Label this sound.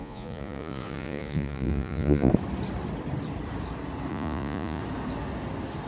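vehicle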